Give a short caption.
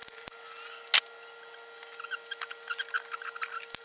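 Scattered small metallic clicks and taps of hand tools on a motorcycle wheel: a hex key working the brake rotor bolts on the hub, with bolts and tools clinking, over a faint steady hum.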